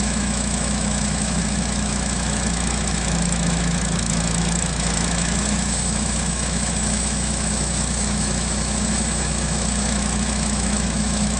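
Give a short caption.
Wood-Mizer LT10 portable band sawmill running steadily as its band blade cuts along a Douglas-fir log, with a constant high whine over the motor.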